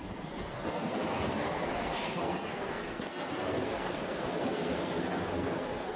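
Sea waves washing steadily against a rocky shore, with wind buffeting the microphone in low rumbling gusts.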